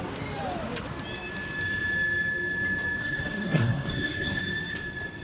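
Freight train wheels squealing on the rails: a steady high screech of several held tones that sets in about a second in, over faint voices, with a single low thump a little past the middle.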